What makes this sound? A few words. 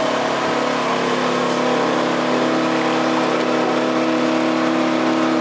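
engine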